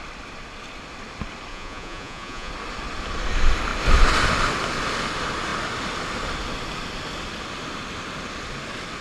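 Whitewater rapids rushing around a kayak, close to the camera, with water and wind buffeting the microphone. The rush swells loudest about three and a half to four and a half seconds in as the boat goes down the foaming rapid.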